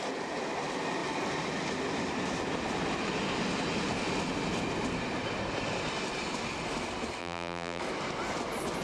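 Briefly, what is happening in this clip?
Locomotive-hauled passenger coaches running past at speed: a steady rush and rumble of wheels on the rails with clickety-clack over the rail joints.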